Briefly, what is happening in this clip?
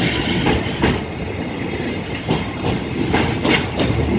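Container flatcars of a fast freight train rolling past close by, the wheels clattering over the rail joints in a rapid clickety-clack over a low rumble.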